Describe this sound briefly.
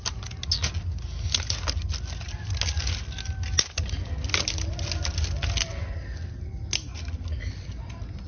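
Dry twigs and leaf litter crackling and snapping as sticks are handled and stepped on.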